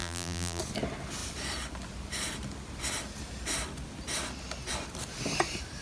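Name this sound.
marker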